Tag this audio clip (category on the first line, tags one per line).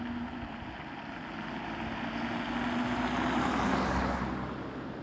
Sound effects > Vehicles
asphalt-road
car
moderate-speed
passing-by
studded-tires
wet-road